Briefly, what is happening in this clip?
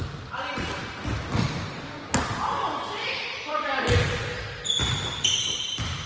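A basketball bouncing repeatedly on a hard floor, dribbled over and over in a free-throw shooting routine, many short thuds through the whole stretch.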